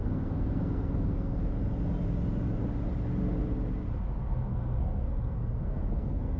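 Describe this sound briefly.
A 1957 Chevrolet Bel Air's 350 V8 with headers and dual exhaust running steadily under way, heard from inside the cabin over road noise.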